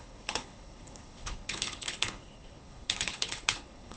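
Computer keyboard keys being typed at a moderate level: a single keystroke, then a few short runs of quick keystrokes as a word is entered into a text field.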